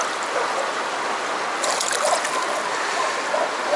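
Stream water running steadily over stones, with brief splashing at a landing net in the shallows: a short splash at the start and a cluster of splashes about one and a half seconds in.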